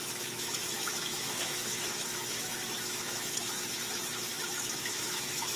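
Steady background hiss with a faint constant hum and no distinct events.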